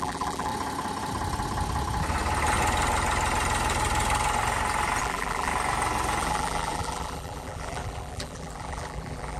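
JCB 3DX backhoe loader's diesel engine running under working load. It gets louder about two and a half seconds in, holds for a few seconds, then eases back down.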